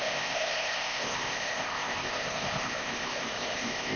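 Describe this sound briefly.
Electric angle grinder with a red sanding disc grinding the edge of a granite slab: a steady whine over a gritty hiss.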